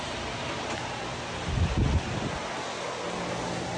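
Steady background hiss with a brief low rumble about halfway through.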